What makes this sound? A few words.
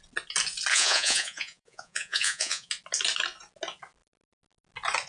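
foil wrapper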